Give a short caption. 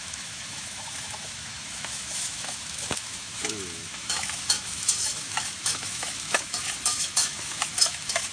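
Chicken stir-frying in a pan with a steady sizzle.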